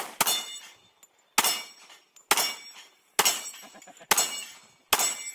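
Pistol shots at steel targets, seven in a row about a second apart, each shot followed by the clang of a hit steel plate ringing out.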